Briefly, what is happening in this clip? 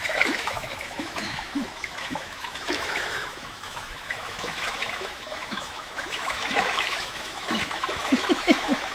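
Shallow stream water trickling, with small splashes and sloshing as people wade through it, dragging a mosquito net along the bottom.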